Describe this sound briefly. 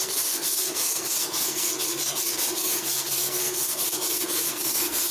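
Hand-sanding a wooden sword part with sandpaper.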